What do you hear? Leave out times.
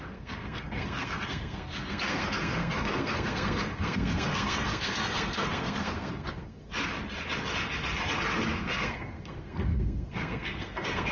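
Bristle brush scrubbing oil paint across a canvas: a long run of scratchy strokes.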